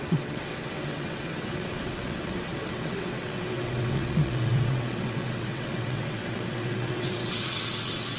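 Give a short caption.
Cabin noise inside a LiAZ 6213.21 articulated diesel city bus.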